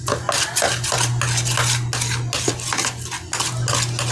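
A plastic spoon stirs sticky glue slime in a plastic tub, giving quick, irregular clicks and scrapes as it knocks the tub's sides. The activator has just gone in and the slime is still forming. A steady low hum runs underneath.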